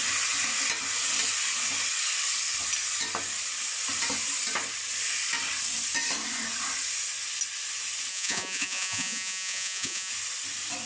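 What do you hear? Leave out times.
Meat with onion and tomato sizzling in an aluminium pot as a metal slotted spoon stirs it, scraping and clinking against the pot in irregular strokes over a steady frying hiss.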